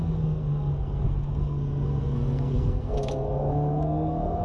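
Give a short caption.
Alpine A110 GT's turbocharged four-cylinder engine heard from inside the cabin, driven hard on track: three long pulls whose note rises steadily, each cut off sharply as the throttle is lifted, with short bursts of engine note in between, over a steady road and tyre drone.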